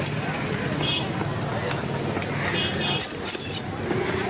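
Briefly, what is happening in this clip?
Busy fish market din: background voices over a steady engine hum, with a few sharp knocks of a cleaver striking a wooden log chopping block.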